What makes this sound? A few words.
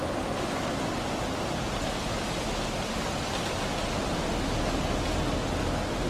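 noise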